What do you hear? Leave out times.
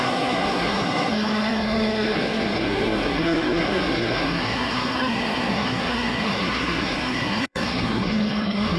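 Porsche Cayman GT4 Clubsport's flat-six engine under full throttle, heard from inside the cockpit. Its pitch climbs through the gears.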